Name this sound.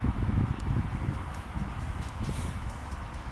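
wind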